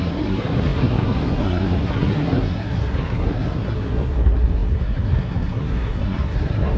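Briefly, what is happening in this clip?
Freefall wind rushing over a skydiver's camera microphone: a loud, steady roar of air buffeting the mic.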